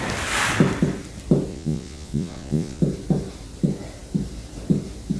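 Marker pen on a whiteboard writing out a word: a faint series of short squeaky strokes, about two to three a second.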